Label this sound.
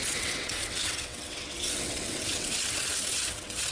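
book pages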